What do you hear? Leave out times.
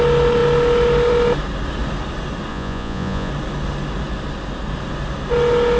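Telephone ringback tone heard through a phone's speaker.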